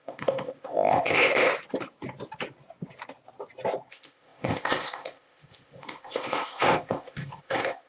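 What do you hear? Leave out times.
Cardboard puck boxes and a plastic puck display case being handled and opened: scattered rustling, scraping and clicks.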